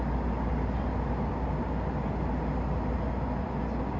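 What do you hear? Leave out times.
Airliner cabin noise in cruise: a steady, even rush of engines and airflow heard from inside the cabin, heaviest in the low end, with a faint steady hum.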